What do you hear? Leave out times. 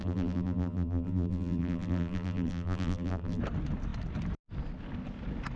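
Mountain bike riding over a bumpy dirt track, heard from a camera mounted on the handlebars: a steady low rumble of wind and tyre noise with frequent sharp clicks and rattles from the bike jolting over the ground.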